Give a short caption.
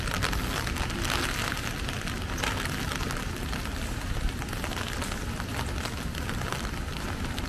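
Steady rain falling on an umbrella overhead: a dense hiss of small drop ticks over a low, constant rumble.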